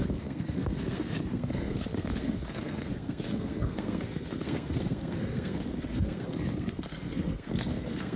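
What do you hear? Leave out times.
Footsteps walking through snow, an uneven run of soft steps with a few sharper knocks, and wind rumbling on the microphone.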